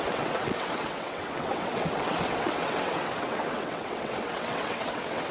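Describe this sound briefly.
Wind blowing over the microphone with the wash of choppy sea water, a steady rushing noise broken by a few low gusts.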